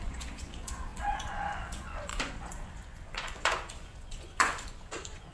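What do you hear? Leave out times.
A rooster crowing, with sharp clicks of spoons against ceramic plates and bowls.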